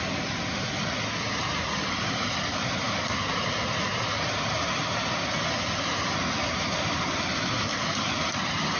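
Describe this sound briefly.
Mountain creek water rushing over rock ledges in a small cascade, a steady dense rush that grows gradually louder as the cascade is approached.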